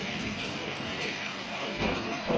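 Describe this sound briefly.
Copper forging line with an induction billet heater running.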